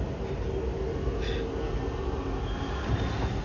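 Low, steady rumble from overlapping film soundtracks, with a faint held tone above it.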